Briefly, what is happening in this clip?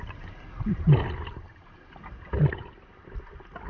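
Water heard underwater: bubbling and gurgling.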